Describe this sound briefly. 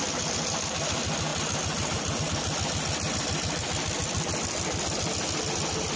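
Small single-cylinder air-cooled diesel engine running with a fast, even knock, its speed stepping up and down several times as the throttle pedal is worked.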